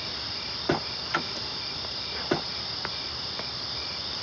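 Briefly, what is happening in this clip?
Crickets chirping steadily, with a few scattered short knocks.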